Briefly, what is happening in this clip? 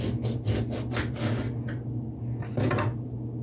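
Kitchen knife cutting into an orange on a stone countertop: a run of short scraping cuts.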